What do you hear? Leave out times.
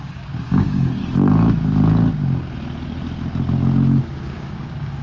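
Hino J07C straight-six diesel of a dump truck idling and revving hard in repeated bursts. Several sharp knocks come in the quieter stretch between the revs.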